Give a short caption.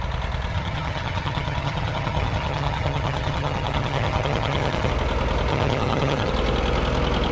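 John Deere 730 Diesel's two-cylinder diesel engine running steadily as it pulls a culti-mulcher through the field. The sound grows as the tractor nears.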